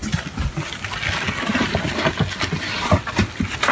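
Plastic packaging bag crinkling and rustling as a bagged unit is handled and lifted out of a cardboard box, with scattered small clicks and one sharper crackle near the end.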